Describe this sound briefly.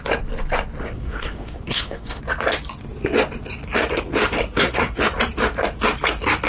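Close-miked chewing of crunchy braised lotus root.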